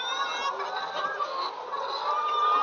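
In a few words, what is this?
chicken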